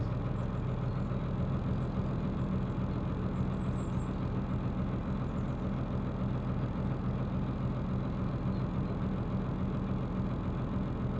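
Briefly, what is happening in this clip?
Narrowboat engine running steadily under way.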